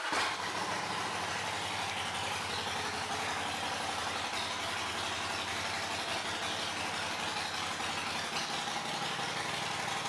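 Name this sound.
motorcycle engine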